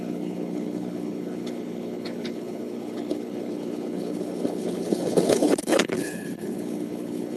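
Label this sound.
eagle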